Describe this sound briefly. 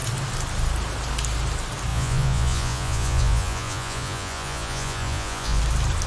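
Ambient rain recording: steady rain falling.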